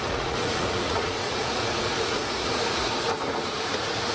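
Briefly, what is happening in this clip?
A Berlin S-Bahn class 480 electric multiple unit running along the track towards the camera, with steady rail running noise throughout.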